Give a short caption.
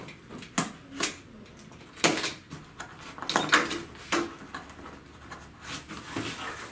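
A cardboard laptop box being opened and handled: scattered sharp knocks, taps and scrapes of cardboard.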